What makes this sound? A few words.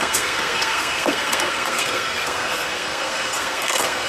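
latex mold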